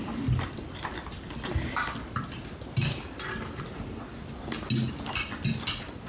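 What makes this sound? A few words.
cutlery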